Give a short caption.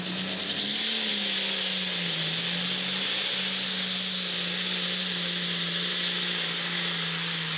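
International 3688 Super Farm pulling tractor's turbocharged diesel engine running at high revs under full load down the pulling track.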